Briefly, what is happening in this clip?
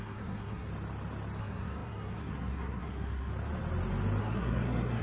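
Terex TLB890PS backhoe loader's diesel engine running and being throttled up and down while the loader arm is worked and the machine moves off, its note stepping up and down a few times.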